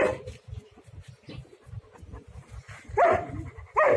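Burmese Inn dogs barking during rough play: three short barks, one near the start and two close together past the middle.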